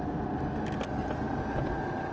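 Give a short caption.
Car running on the road, heard from inside the cabin: a steady low hum of engine and tyres, with many short sharp clicks and crackles scattered throughout.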